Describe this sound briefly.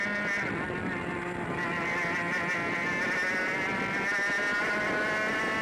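100cc two-stroke kart engine heard from the driver's seat, running hard at high revs.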